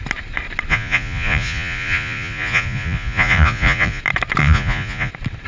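Downhill mountain bike descending a rough dirt trail: the chain and frame rattle with irregular sharp knocks as it hits bumps, over a steady rush of tyres on loose dirt and wind. Two heavy knocks come about three and a half and four and a half seconds in.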